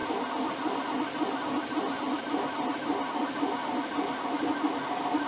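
FDM 3D printer at work, its stepper motors whining in shifting pitches as the print head moves back and forth, over the steady hiss of its cooling fan.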